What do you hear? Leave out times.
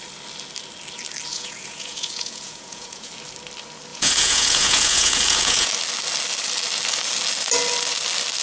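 Flour-dusted chicken breast cutlets sizzling as they fry in hot rapeseed oil in a cast-iron skillet. The sizzle builds as the pieces go in, holds loud and steady.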